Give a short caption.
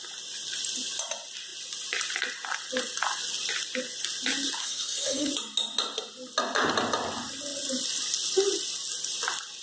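Crushed garlic sizzling faintly in hot lard in a pressure cooker, with scattered small taps and scrapes as a knife pushes the garlic off a small cup into the pan.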